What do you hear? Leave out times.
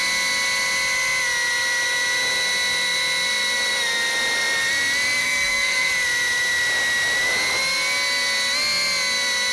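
A Beta75X 2S whoop quadcopter's four 11,000 KV brushless motors and 40 mm four-blade props whining steadily in flight, picked up by the onboard Caddx Turtle V2 camera's microphone. The pitch wavers slightly up and down.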